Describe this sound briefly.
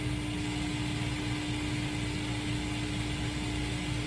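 A cobbler's shoe finishing machine running steadily, its motor and wheels giving a continuous hum with a fainter high whine.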